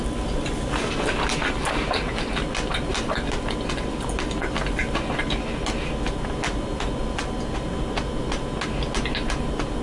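Close-miked chewing of a mouthful of cream-filled roll cake: an irregular run of soft, wet mouth clicks, with a brief low hum near the end.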